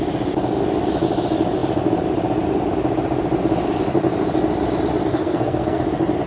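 Engine of a motorized crop sprayer running steadily with a fast flutter while the trees are sprayed.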